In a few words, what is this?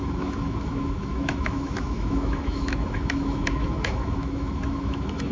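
laptop parts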